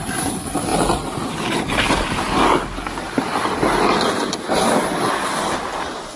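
Skis scraping and carving over hard-packed groomed snow through a series of turns, the noise swelling and easing about five times.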